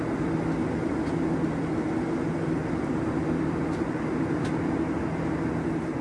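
Cabin noise of a Boeing 737 in flight: a steady drone of the jet engines and rushing air, with a low hum underneath.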